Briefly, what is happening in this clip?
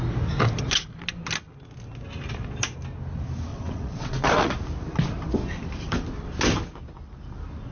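Scattered sharp clicks and knocks as a pop-up camper's entry door is unlatched and opened and someone climbs inside, over a steady low hum.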